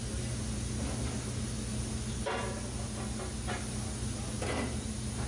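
Steady machine hum with an even hiss, like fans or ventilation running, with a few short faint voice-like sounds in the middle.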